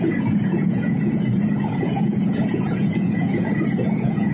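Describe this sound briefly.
Steady cabin noise of a Boeing 737 airliner on approach with flaps extended: the jet engines and rushing air, with a faint steady high whine.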